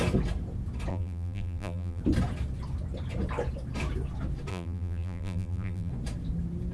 Inside a yacht at northcote point